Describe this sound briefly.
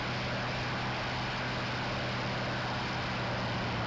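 Rare Bear's Wright R-3350 radial engine and propeller running at high power on a ground run, very loud and steady.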